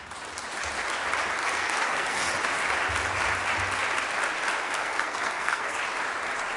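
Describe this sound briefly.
Church congregation applauding.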